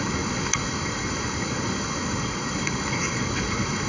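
Low, steady background hiss with one sharp click about three-quarters of a second in and a much fainter tick near three seconds: handling noise from a handheld compact camera.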